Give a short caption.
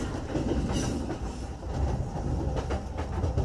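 Running noise of a JR commuter train heard from inside the carriage as it pulls into a station.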